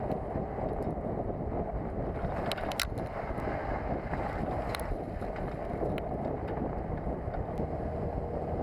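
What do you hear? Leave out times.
Steady wind rush on a camera mounted outside a Ford Ranger pickup, with tyre and road noise from driving along a dirt track. A few sharp ticks are scattered through it.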